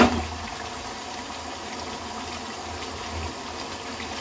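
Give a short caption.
Chicken curry simmering in a pot, a steady bubbling hiss.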